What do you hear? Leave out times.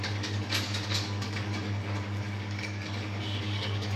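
Electric supari (areca nut) cutting machine running with a steady motor hum, with irregular sharp clicks and cracks as betel nuts are pressed into the blade and sliced.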